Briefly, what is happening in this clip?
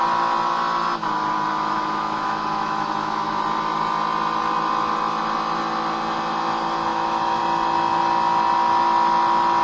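Acura NSX GT3 race car's twin-turbo V6 heard from inside the cockpit, pulling steadily at moderate revs.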